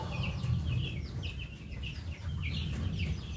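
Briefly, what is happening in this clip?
Chickens clucking, with many short high calls repeating all through, over a low rumble.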